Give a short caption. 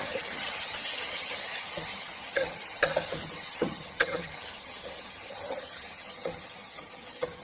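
Shrimp and aromatics sizzling in a metal pot while being stirred with a wooden spatula, which knocks against the pot.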